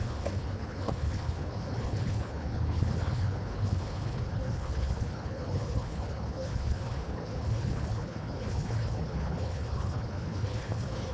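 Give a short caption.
Steady low rumble of distant street traffic.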